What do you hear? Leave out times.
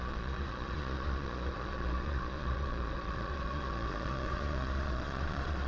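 Onboard sound of a Sodi rental go-kart's engine running at racing speed, its pitch climbing slowly as the kart accelerates, over a heavy wind rumble on the mount-camera microphone, with other karts' engines close by.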